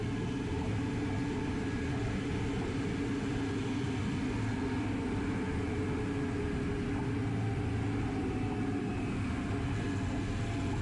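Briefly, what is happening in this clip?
Detroit Diesel Series 60 12.7-litre engine and its variable-vane turbocharger running while the truck is driven, heard close up in the engine bay: a loud, steady mechanical din with a faint whistle that wanders up and down in pitch.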